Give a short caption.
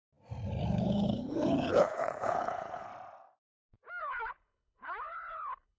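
A string of different animal calls, one after another with short silent gaps.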